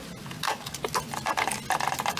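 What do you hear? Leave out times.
Screwdriver clicking and scraping in the screws of a Ninja OP301 pressure cooker's plastic base housing as they are backed out, with irregular small knocks and taps of the plastic shell being handled.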